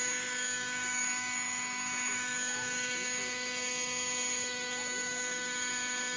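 Radio-controlled model helicopter with a nitro glow-fuel engine, hovering low and running at a steady, unchanging pitch.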